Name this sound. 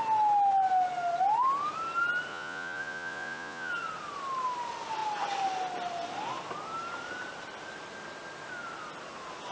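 siren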